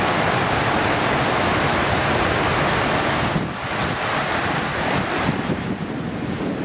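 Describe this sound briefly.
Heavy rain and strong wind from a thunderstorm make a steady rush, with wind buffeting the microphone.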